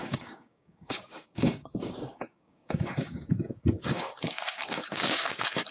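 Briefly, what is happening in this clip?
Hands handling trading cards with light clicks and rustles.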